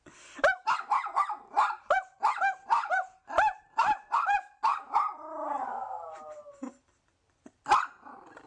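Small Yorkshire terrier-type dog barking: a quick run of high barks, about three a second, then a drawn-out howl that falls in pitch, and one more bark near the end.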